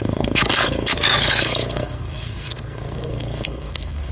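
A small bamboo-handled metal digging tool scraping and chopping into dry, sandy soil while digging out a field-cricket burrow: several sharp strokes in the first two seconds. After that come fainter scuffing in the soil and a single small click.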